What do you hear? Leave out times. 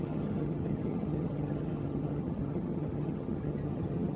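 Steady cabin noise inside an Airbus A320-216 on approach, heard from a seat beside the wing: the CFM56 engine running with a constant low hum and a thin steady whine, over a rush of airflow. A few faint clicks.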